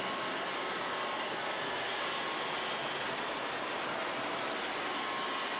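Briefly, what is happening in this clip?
Robot vacuum cleaner switched on at its control panel, with a few short beeps.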